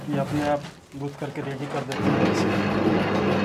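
Electric dough mixer for noodle dough switched on about two seconds in, its motor then running with a steady hum as it starts kneading maida flour and water.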